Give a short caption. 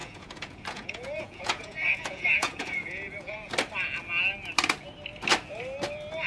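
Scattered sharp plastic clicks and knocks as a laser printer's casing panels are handled and unclipped during disassembly.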